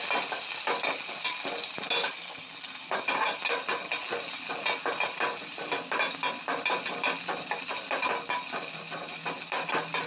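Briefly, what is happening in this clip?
Sliced onions and green chillies frying in hot oil in an aluminium pot: a steady sizzle with frequent clicks and scrapes of a metal spatula stirring against the pot.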